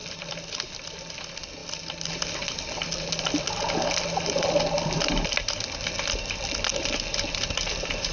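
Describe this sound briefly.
Underwater sea ambience: a steady hiss with scattered sharp clicks.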